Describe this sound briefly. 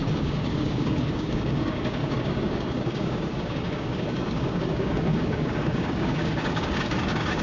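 Automatic tunnel car wash heard from inside a minivan's cabin: water and foam spraying and wash equipment working over the van, a steady, loud wash with no pauses.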